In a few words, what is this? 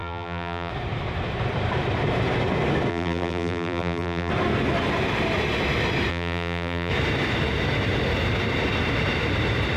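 freight train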